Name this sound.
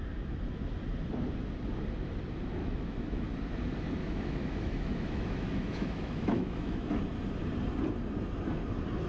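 electric locomotive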